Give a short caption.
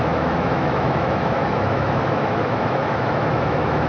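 Steady running noise inside a moving city bus: a low engine drone under an even rush of road and tyre noise as the bus cruises along.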